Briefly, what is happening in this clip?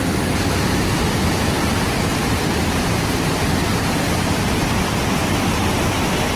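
Steady, unbroken rush of water falling over rocks, a waterfall or cascade on a mountain stream.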